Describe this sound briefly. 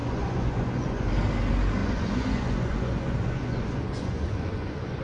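Steady street traffic noise from cars on the road, with a deep low rumble.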